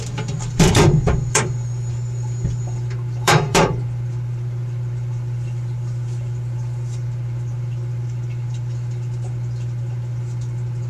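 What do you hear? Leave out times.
K40 laser cutter running with a steady low hum.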